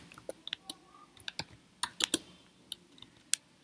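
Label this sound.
computer keyboard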